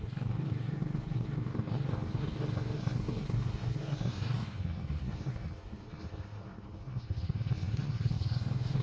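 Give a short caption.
Motorcycle engine running and wind rushing past, heard from the pillion seat of the moving motorbike.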